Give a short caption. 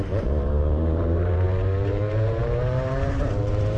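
Fully ported Yamaha RX135 single-cylinder two-stroke motorcycle engine.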